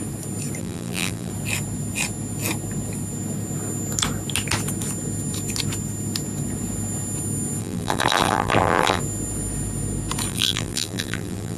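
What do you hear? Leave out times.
Scattered clicks and taps of plastic lip gloss tubes being picked up and handled.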